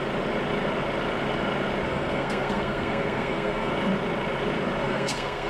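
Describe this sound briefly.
Truck tractor's diesel engine idling steadily, with a few sharp clicks and knocks scattered through it as the trailer's air, electrical and ABS couplings are unhooked.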